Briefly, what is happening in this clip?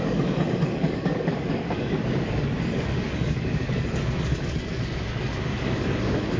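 Freight train cars rolling past at close range.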